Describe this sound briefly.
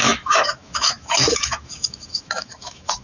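Empty plastic shotgun hulls with metal heads handled and pushed together, a 20-gauge hull being tried inside a 12-gauge hull: a string of irregular light clicks and scrapes.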